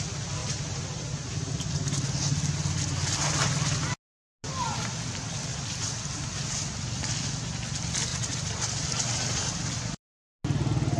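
Steady outdoor background rumble with a low hum, cut to complete silence twice for about half a second each; a faint short falling chirp near the end.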